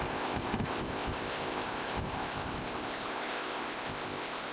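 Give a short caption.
Whitewater rapids rushing steadily in a slalom course channel, with wind buffeting the microphone.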